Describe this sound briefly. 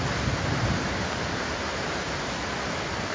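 Continuous storm ambience over a city: a steady wash of rain and wind.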